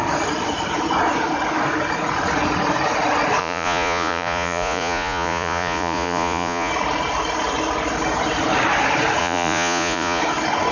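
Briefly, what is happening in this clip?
Hot-rolling steel mill running: a loud, continuous din of rolling stands and roller-table machinery with steady whining tones as a red-hot steel bar is rolled.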